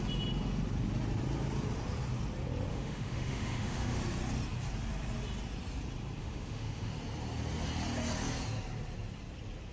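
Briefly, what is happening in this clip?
Street traffic noise: a steady low rumble of passing vehicles.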